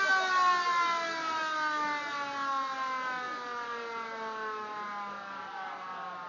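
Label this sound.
siren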